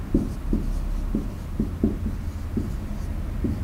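Dry-erase marker writing on a whiteboard: faint short strokes, about two or three a second, as letters are written.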